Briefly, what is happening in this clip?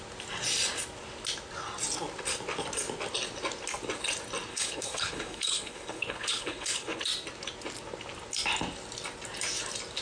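Close-miked eating sounds: wet chewing and biting of abalone dipped in chilli sauce.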